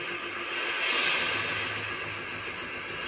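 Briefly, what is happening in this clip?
Steam generator iron hissing out bursts of steam from a 50-50 water and white vinegar mix, pressed through to blast limescale out of the soleplate.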